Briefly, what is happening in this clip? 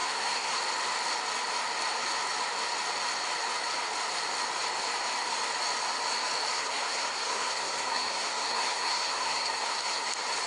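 Hot-air popcorn popper roasting coffee beans: its fan and heater run with a steady whir and a constant high whine.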